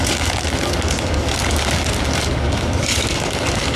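Grey plastic poly mailer bag crinkling and rustling as it is pulled open and handled, in irregular bursts, over a steady low hum.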